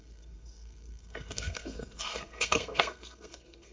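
Pages of a thin paperback picture book being handled and turned: a string of soft paper rustles and small clicks beginning about one and a half seconds in.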